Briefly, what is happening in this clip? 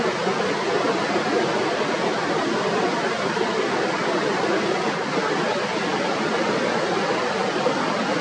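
Whitewater river rapids rushing over rocks, a steady, loud, even wash of water noise with no change in level.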